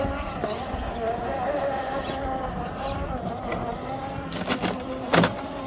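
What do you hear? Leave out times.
Scale RC rock crawler's electric motor and gears whining as it climbs over rocks, the pitch wavering up and down with the throttle. A few sharp knocks as the truck bumps against the rock.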